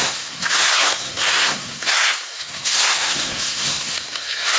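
Ivy and dry plant growth being ripped up by hand: a run of rustling, tearing pulls, about five in a row.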